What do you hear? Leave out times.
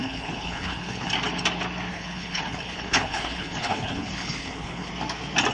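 Doosan DX140 excavator's diesel engine running steadily under hydraulic load.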